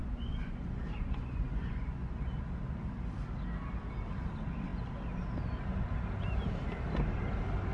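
Steady low rumble of a car idling, heard inside the cabin, with a few faint short bird chirps over it.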